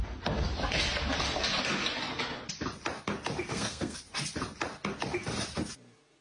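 Two cats wrestling, a run of rapid scuffling taps and thumps that stops suddenly near the end, after a loud noisy rustle.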